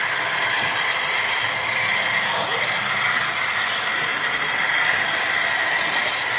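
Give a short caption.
Model diesel locomotive and its freight cars running along the layout's track: a steady mechanical whir and rattle of the drive gears and wheels on the rails.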